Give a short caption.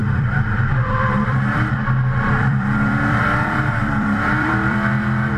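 Nissan 350Z's swapped-in 6.0-litre LS2 V8, heard from inside the cabin while drifting.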